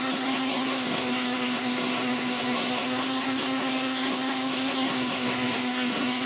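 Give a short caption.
Metal lathe running with a steady motor whine as a boring tool cuts inside the threaded breech end of a steel rifle barrel.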